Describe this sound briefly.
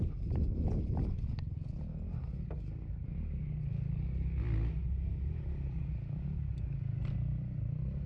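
Low, steady rumble of handling noise on a body-worn camera.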